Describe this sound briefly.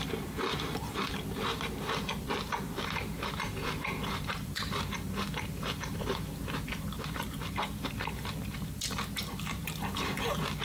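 A person chewing a mouthful of crispy pan-fried scrapple.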